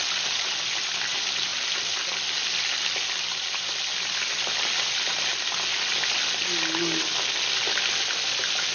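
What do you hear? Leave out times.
Panfish fillets deep-frying in about half an inch of hot vegetable oil in a 12-inch cast iron skillet: a loud, steady sizzle.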